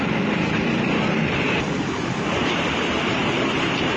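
Fast, turbulent floodwater rushing through a concrete channel in a steady wash of noise, briefly a little softer about one and a half seconds in.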